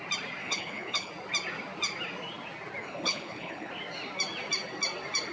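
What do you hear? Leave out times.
Red-wattled lapwing alarm calls.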